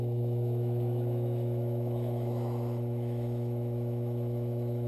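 Sherline metal lathe running steadily at slow speed, a low, even electric hum from its motor.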